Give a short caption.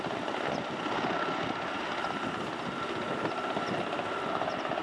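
Sikorsky S-92 twin-turboshaft helicopter flying low on approach, its rotor noise running steadily with a steady high whine over it.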